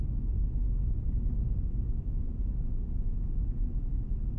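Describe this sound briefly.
Road noise inside a moving vehicle's cabin: a loud, steady low rumble of tyres and engine on an icy highway.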